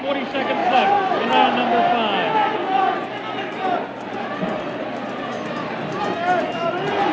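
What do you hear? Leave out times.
Soundtrack of archival boxing-match footage played over a hall's loudspeakers: ringside crowd noise with a commentator's voice. It sounds narrow and dull, with little above the upper midrange, and starts abruptly.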